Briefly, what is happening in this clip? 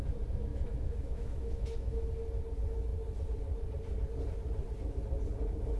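Hakodate City Tram 8000-series streetcar heard from inside the car.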